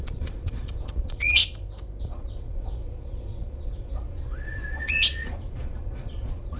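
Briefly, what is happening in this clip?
Fischer's lovebird chirping.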